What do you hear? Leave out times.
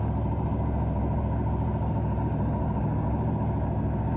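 Monster truck engine heard from inside the cab, running loud and steady, its pitch shifting only slightly.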